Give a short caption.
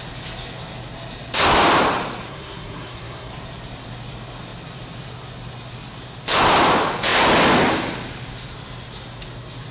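Handgun shots at an indoor range, about twenty single shots, each with a short echoing ring.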